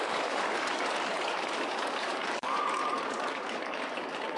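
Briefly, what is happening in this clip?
Audience in an ice-rink arena applauding steadily.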